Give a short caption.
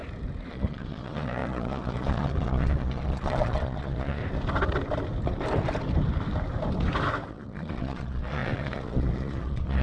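Scott Scale 970 hardtail mountain bike rolling down a dirt trail: wind rushing over the microphone and tyre rumble, broken by frequent irregular knocks and rattles as the bike goes over bumps.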